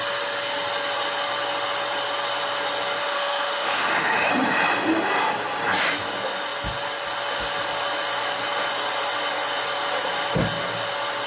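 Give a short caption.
Electric balloon inflator running steadily as latex balloons are filled one after another, with a few short clicks and rubbing as the balloons are handled.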